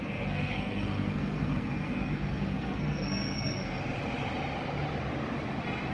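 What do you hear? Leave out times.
Street traffic with a vehicle engine running close by.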